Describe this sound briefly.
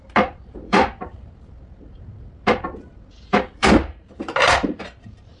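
Ceramic floor tiles and a manual rail tile cutter being worked: irregular sharp clinks and knocks as tiles are handled, set down and cut.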